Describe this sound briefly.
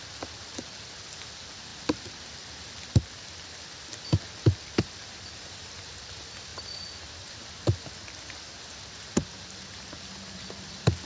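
Steady rain falling, with large single drops landing close by at irregular moments, each a sharp tap above the even patter.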